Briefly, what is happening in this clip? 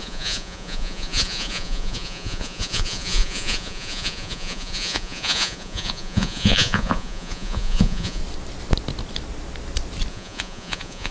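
Small handling sounds of manicure work: scattered light clicks and short scrapes of nail tools and tips.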